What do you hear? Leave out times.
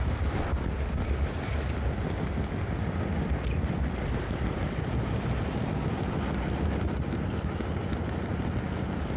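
OO gauge model train running fast on its track, heard as a dense rattling rumble of wheels on rail picked up by a camera riding on the front of the train.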